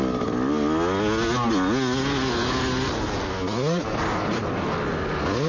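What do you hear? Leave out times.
Yamaha YZ250 two-stroke motocross bike being ridden hard. The engine revs up and drops back again and again as the throttle is opened and closed.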